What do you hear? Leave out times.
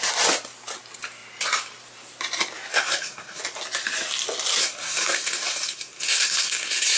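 Hands handling an opened cardboard product box and its small packed parts: irregular light taps, clicks and scrapes.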